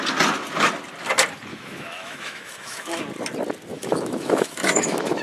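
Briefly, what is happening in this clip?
Irregular metal clanks and clicks from a car trailer being tilted and its hand crank worked to unload a motorised rail dresine onto the track.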